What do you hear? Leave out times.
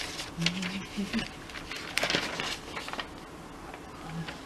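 Sheets of paper rustling and crinkling as they are handled on a craft desk, with many light taps and clicks. A voice murmurs briefly a few times.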